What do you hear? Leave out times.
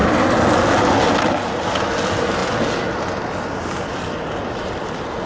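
A fully faired streamlined bicycle racing past close by.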